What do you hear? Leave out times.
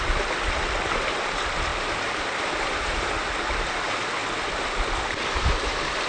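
Shallow creek flowing steadily over rocks.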